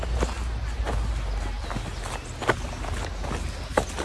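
Footsteps of a person walking on a dirt forest trail, a step every half second to a second, over a steady low rumble.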